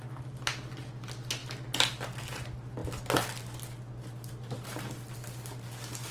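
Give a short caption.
Clear plastic shrink wrap being torn and peeled off a cardboard product box, crinkling and crackling irregularly, with a few sharper snaps.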